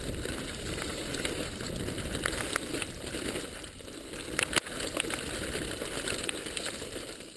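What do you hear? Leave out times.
Wind buffeting the microphone of a mountain bike descending a rough dirt trail, mixed with constant rattles and knocks from the bike's frame, chain and suspension over roots and ruts.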